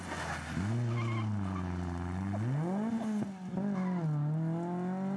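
Renault Twingo rally car's engine dropping in revs as it brakes into a bend, with brief tyre squeal. It then revs up hard as it accelerates out, shifts up about three seconds in and climbs again.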